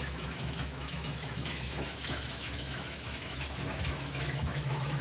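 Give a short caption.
Water running steadily from a tap into a bathtub, a constant rushing hiss.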